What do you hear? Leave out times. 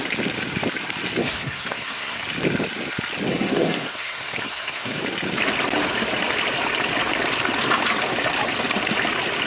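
Water pouring from bamboo spouts and splashing into a cement-lined pond.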